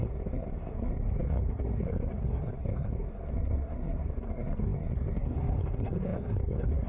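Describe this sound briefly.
Vehicle driving on a rough dirt road: a loud, steady rumble of engine and road noise heard from the hood, with the engine's pitch shifting a little now and then.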